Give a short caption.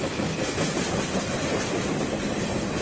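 Cars of a CSX intermodal freight train rolling past at speed, the steel wheels clattering on the rails.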